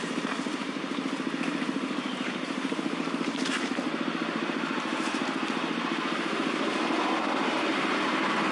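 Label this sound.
engine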